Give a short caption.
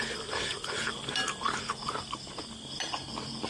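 A metal spoon clinking and scraping in a ceramic soup bowl, with the sounds of someone eating: scattered sharp clicks and a few short stretches of chewing and slurping.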